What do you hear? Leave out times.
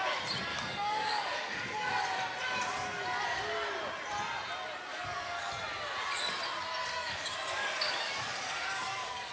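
Basketball game in a gym: many crowd voices talking and shouting over each other, with a basketball bouncing on the court floor underneath, in a large echoing hall.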